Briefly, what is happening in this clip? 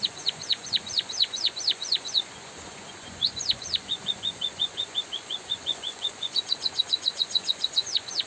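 White-headed munia singing: a few single sharp notes.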